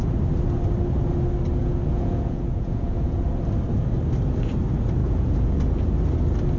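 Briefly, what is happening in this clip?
Inside a Mercedes-Benz truck cab at motorway speed: the engine drones steadily under tyre and road noise.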